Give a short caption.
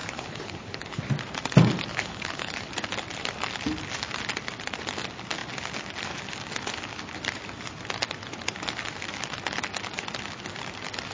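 Steady rain falling on wet pavement, with many small drips throughout.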